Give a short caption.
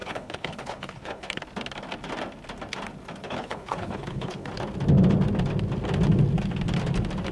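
Heavy thunderstorm rain beating on window glass.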